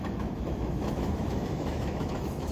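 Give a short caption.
R62A subway train running along an elevated steel track, its wheels rumbling and clacking over the rail joints.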